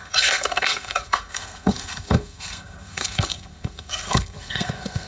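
Paper-crafting tools and card stock handled on a wooden tabletop: a scatter of light clicks and taps with faint paper rustling between them.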